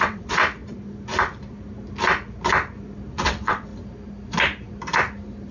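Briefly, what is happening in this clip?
Kitchen knife chopping an onion on a wooden cutting board.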